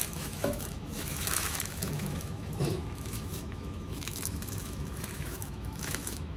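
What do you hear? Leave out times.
Crunchy floam slime packed with Bingsu beads, stretched, folded and squeezed by hand, crackling and crunching with each squeeze.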